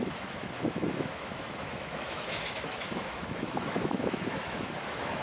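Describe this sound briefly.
Freight train cars rolling past close by: steady wheel-on-rail noise with irregular clicks and clanks as the wheels pass over the rail joints.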